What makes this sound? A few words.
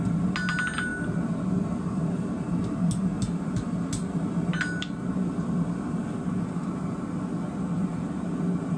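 hammer on anvil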